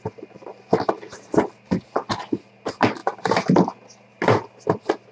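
Cardboard trading-card box handled and opened by hand: irregular scrapes, taps and rustles as the sleeve is slid off the inner box.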